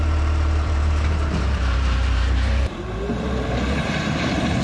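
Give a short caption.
Diesel engine of a compact earthmoving machine running steadily.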